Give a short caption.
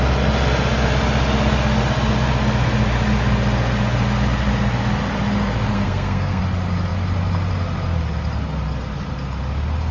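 JCB telehandler's diesel engine running steadily as the machine drives and lifts a loaded bucket up to a lorry's trailer.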